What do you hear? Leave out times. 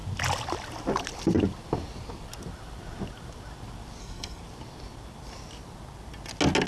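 A hooked bass splashing at the water's surface beside a kayak as it is reeled in and lifted out.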